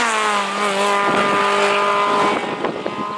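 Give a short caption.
Fiat Seicento rally car engine revving hard under acceleration out of a bend.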